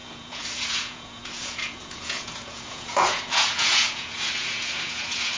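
Dry rice poured from a styrofoam cup into a glass jar, the grains trickling onto the glass in short, uneven pours. A single sharp knock sounds about three seconds in.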